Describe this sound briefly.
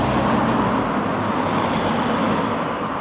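A road vehicle passing by.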